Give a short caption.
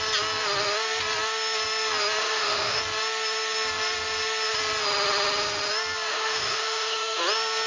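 Toro STX-38 stump grinder running steadily while its cutter wheel grinds into a tree stump. The engine note sags and recovers briefly a few times as the wheel bites and loads the engine.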